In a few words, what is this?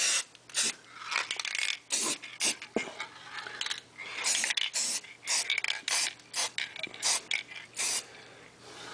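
spray paint can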